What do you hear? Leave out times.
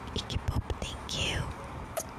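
Close-miked ASMR whispering into a microphone, breathy hissing syllables with many short clicks and soft thuds of mouth sounds and lip contact right at the grille.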